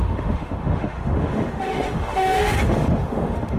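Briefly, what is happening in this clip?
Semi-truck air horns blowing in several separate blasts over the steady noise of highway traffic, with wind on the microphone.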